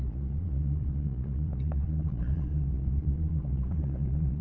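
Steady low rumble of engine and tyre noise inside the cabin of a vehicle driving on a paved road.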